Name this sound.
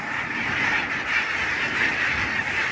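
geese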